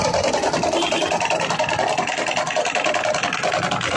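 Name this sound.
electric fan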